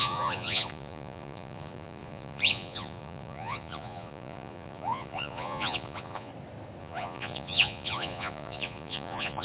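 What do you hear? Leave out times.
A troop of long-tailed macaques making short high squeaks and chirps. Each call rises and falls, and they come scattered all through, among brief clicks.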